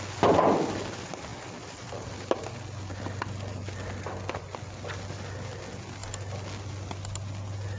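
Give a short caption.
Thick ribeye steaks searing on a gas grill over high flame: a steady sizzle with scattered crackles and pops of dripping fat, over a low steady hum.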